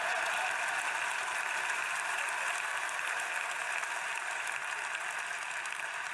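Theatre audience applauding, a long run of steady clapping that eases off slightly toward the end.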